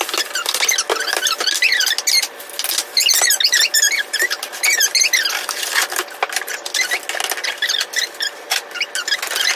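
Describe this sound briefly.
Clear plastic wrapping crinkling and rustling as food processor parts are pulled out of their bags, in irregular bursts with a few sharp clicks.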